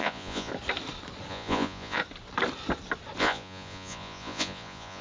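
Flour dough being kneaded by hand in a large metal pot: irregular slaps and squishes as the dough is pressed, folded and pushed against the pot, busiest in the first three and a half seconds and sparser after.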